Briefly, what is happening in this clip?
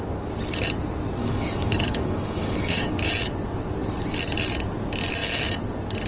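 Small spinning reel (Hinomiya Terracotta Mighty 1000) cranked in short, irregular bursts, each a brief whirring with a high whine, as a 10 g micro jig is retrieved in jerks.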